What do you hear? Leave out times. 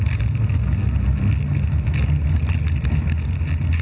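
Polaris snowmobile engine running under way at steady speed.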